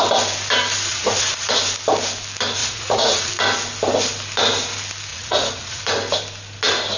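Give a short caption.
Metal wok spatula scraping and clattering against a wok as diced garlic and onion fry in sizzling oil.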